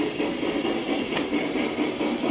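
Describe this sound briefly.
Steady whir of the electric motors and gearing in two G-scale model steam locomotives, built from AristoCraft 4-6-2s, as they push a snowplow car through snow on the track.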